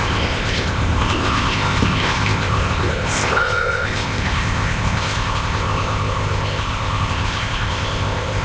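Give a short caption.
Tractor engine running steadily as the tractor drives along, a constant low drone.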